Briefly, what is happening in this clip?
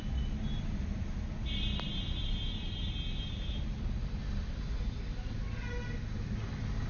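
Road traffic heard from inside a car: a steady low rumble of engines, with vehicle horns honking several times.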